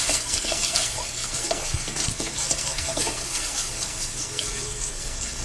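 A steady stream of clear cooking rice wine poured from a glass bottle, splashing into a pot of broth.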